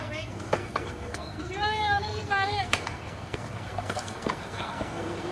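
A high-pitched voice calling out in drawn-out tones about halfway through, with fainter voices around it and two sharp knocks, one before and one just after the call.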